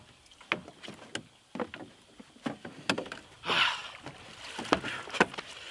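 Irregular knocks and thuds of feet and gear on the hull and floor of a small open boat as someone climbs out, with a short rustling rush about three and a half seconds in.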